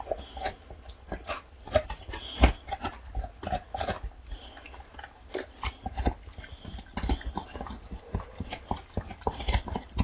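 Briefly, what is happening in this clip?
Two boxer dogs gnawing on chew bones: irregular crunching and clicking of teeth on bone, with short pauses.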